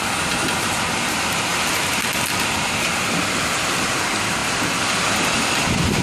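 Tropical storm wind and driving rain: a steady rushing hiss with a few sharp ticks about two seconds in, and a gust buffeting the microphone in a low rumble near the end.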